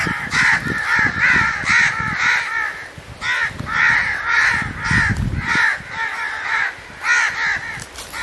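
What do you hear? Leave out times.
Birds calling over and over in rapid runs of repeated notes.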